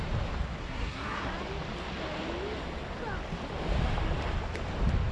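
Wind buffeting the microphone over the wash of small waves breaking on a sandy shore, with children's voices calling out briefly in the first half.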